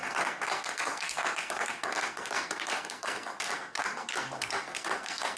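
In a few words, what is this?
applause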